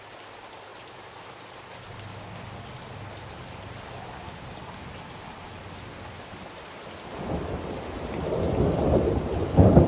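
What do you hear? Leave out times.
Steady rain falling.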